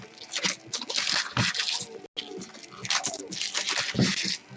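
Trading card packaging being handled and torn, a run of short scratchy rustles and crinkles with a couple of soft knocks on the table.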